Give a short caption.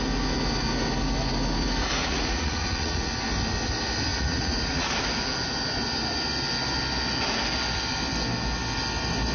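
Baldwin 0-6-0 steam locomotive standing under steam while a turntable turns it.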